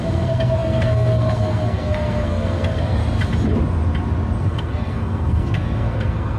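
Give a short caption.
Onboard running sound of a Keihan 7200 series electric train slowing into Kuzuha: a thin whine from the traction motors that falls slowly in pitch, over the rumble of the wheels on the rails, with scattered clicks.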